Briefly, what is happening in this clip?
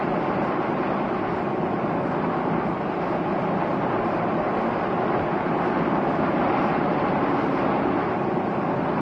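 Steady rushing of wind and sea on the open deck of a moving boat, cutting in abruptly a moment in and holding even throughout.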